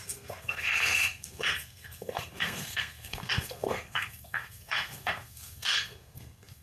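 Alaskan Malamute licking and mouthing a raw beef rib, an irregular run of short wet smacks and clicks.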